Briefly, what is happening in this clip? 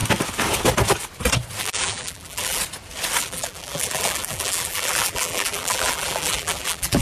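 Chinese cleaver cutting napa cabbage on a wooden chopping board: irregular crisp cuts and scrapes through the leaves.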